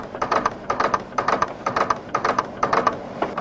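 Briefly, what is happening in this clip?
Telex teleprinter printing.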